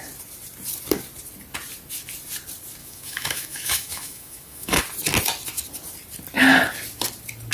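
A deck of cards being shuffled and handled: faint scattered flicks and taps, with a couple of sharper clicks about five seconds in.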